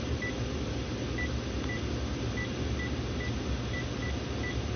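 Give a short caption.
Short high key-press beeps from a Panasonic KX-TGF570 cordless phone as a phone number is keyed in. The beeps are irregularly spaced, some in quick runs, over a steady low rumble of background noise that is the loudest sound throughout.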